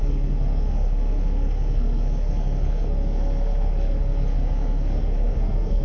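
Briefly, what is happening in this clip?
A KMB bus running steadily on route, heard from inside the cabin: a constant low rumble of engine and road noise with a faint steady hum, and no change in pace.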